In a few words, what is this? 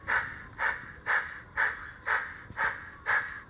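model steam locomotive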